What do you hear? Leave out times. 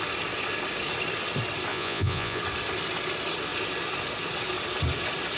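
Kitchen tap running steadily into the sink as potatoes are washed and peeled, with occasional short knocks and clunks.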